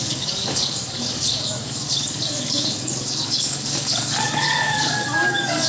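A rooster crows once, a long call starting about four seconds in and falling slightly in pitch, over the steady chirping of small birds and a low hum.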